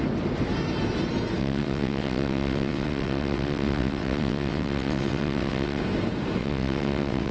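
Steady cabin noise of a Boeing 737-700 on final approach, heard from a window seat over the wing: its CFM56-7B jet engines and the rush of air over the extended flaps.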